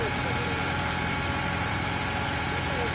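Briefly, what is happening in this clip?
Isuzu boom-lift truck's engine idling steadily while its aerial boom works.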